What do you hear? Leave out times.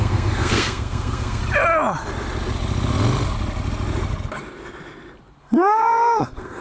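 Aprilia RSV1000's V-twin engine running at low speed with a low pulsing rumble as the bike is worked through deep snow.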